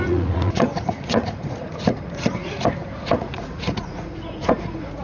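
A kitchen knife chopping cucumber on a thick wooden chopping board: about eight sharp knocks at uneven intervals, starting about a second in.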